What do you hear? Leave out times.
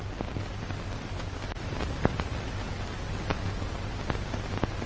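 Steady hiss with scattered clicks and a low hum: the surface noise of an old film soundtrack, with no other sound on it.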